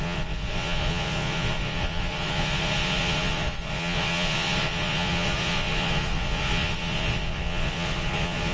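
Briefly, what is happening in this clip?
Airliner engines running, a steady loud drone.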